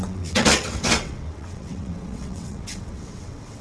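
Kitchenware being handled: two sharp knocks or clinks about a second in, then a fainter click near the end, over a low steady background.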